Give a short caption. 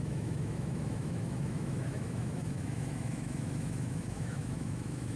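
Steady low outdoor background rumble, even throughout.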